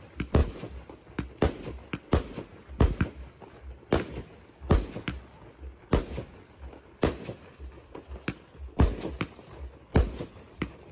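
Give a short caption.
Aerial fireworks bursting overhead.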